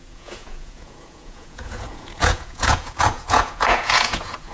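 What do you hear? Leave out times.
Kitchen knife cutting the rind off a whole pineapple on a wooden cutting board: clusters of short cutting strokes separated by pauses.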